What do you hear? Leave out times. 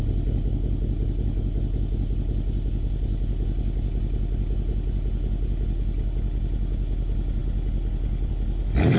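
2012 Mercedes E63 AMG's twin-turbo V8, with aftermarket downpipes, X-pipe and exhaust cutouts, idling steadily.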